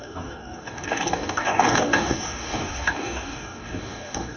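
Almonds, pistachios, walnuts and spices tipped off a ceramic plate into a saucepan of milk: about a second and a half of small clicks and scraping as they slide off the plate and drop in, with a faint steady hiss.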